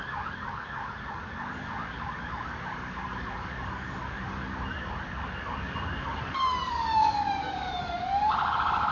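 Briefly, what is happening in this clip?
Emergency vehicle sirens in city traffic.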